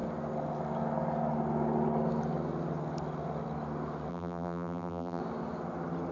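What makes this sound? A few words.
drone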